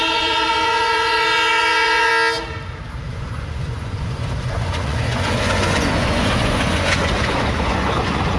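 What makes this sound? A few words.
train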